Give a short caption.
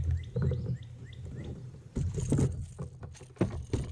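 Irregular knocks, clunks and splashes as a hooked fish is fought alongside a fishing kayak and scooped into a landing net, with rod, net and gear banging against the kayak.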